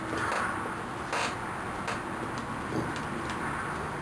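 A few short plastic clicks and scuffs as a drip-line nipple is pushed and worked into the punched hole in blue stripe drip pipe.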